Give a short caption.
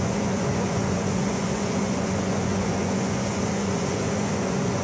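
A paint spray booth's ventilation fans running with a steady drone and hum, under the hiss of a compressed-air paint spray gun.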